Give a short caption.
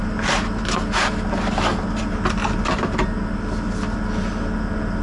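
Short clicks, taps and knocks of a cardboard sushi-kit box and a sushi mold being handled and set down on a table, over the steady hum of a portable air conditioner.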